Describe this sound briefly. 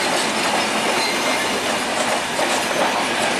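Broad-gauge passenger coaches of a Bangladesh Railway intercity express rolling steadily past, wheels clicking over the rail joints.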